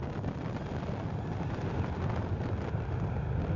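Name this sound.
jet engine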